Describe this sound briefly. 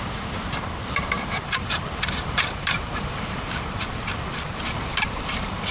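Sections of a metal tarp pole clicking and clacking as they are pulled apart, handled and fitted together: a scatter of sharp, separate clicks over a steady background hiss.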